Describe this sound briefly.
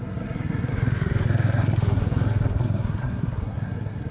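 Road traffic going by: a steady low rumble.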